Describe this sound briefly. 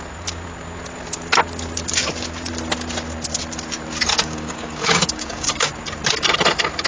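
Metal roller drive chain being handled and fed onto a motorcycle's rear sprocket: its links clink and rattle in bursts, among scattered clicks of metal parts.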